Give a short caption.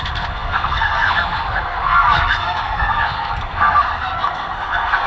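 Many geese honking and calling at once in a dense, unbroken chorus of short, overlapping calls.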